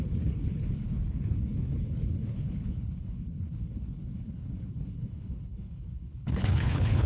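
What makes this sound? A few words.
music intro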